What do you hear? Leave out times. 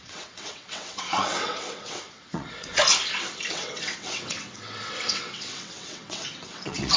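Maseto 24mm badger shaving brush working wet soap lather over a face: soft, irregular wet brushing strokes.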